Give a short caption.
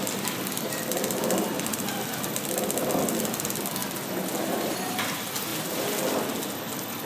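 Automatic horizontal flow-wrapping machine running, packing plastic spoons with tissue into film.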